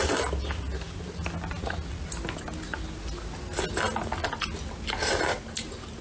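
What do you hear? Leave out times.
A person slurping glass noodles and sipping spicy soup from a plastic bowl.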